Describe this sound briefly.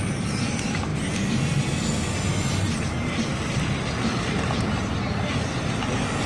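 Remote-control model Komatsu PC1250 excavator's electric motors and gearboxes whirring steadily as the arm and bucket work, with a few sharp clicks.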